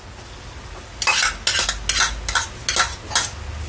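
A metal ladle and a wooden spatula stirring noodles and carrot strips in a large metal cooking pot. Short scrapes and clinks of the utensils against the pot come in a quick irregular run, starting about a second in.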